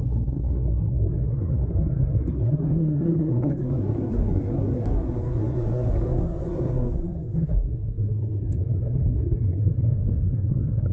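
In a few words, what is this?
car engine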